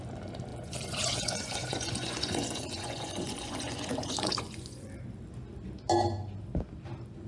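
Water poured in a steady stream into a pressure cooker of rice, peas and fenugreek leaves, splashing for about four seconds from about a second in. A single sharp knock follows about six seconds in.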